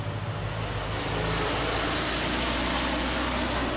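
A box delivery truck driving past close by on the street, engine running and tyres on the road, getting louder over the first second and a half and then holding steady.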